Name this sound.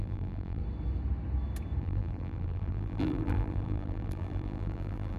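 vehicle engine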